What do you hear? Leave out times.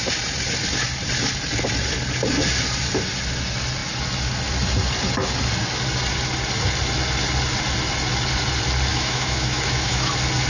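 Chopped tomatoes and spices frying in a nonstick pot with a steady sizzle, cooking down into a tomato gravy. A wooden spatula stirs and scrapes against the pot in scattered clicks.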